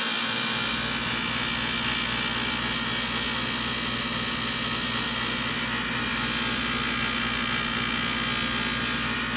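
A steady electrical hum at an even level, with no change in pitch or loudness.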